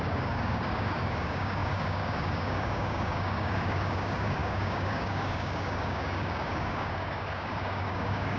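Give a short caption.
Road traffic passing: steady tyre and engine noise.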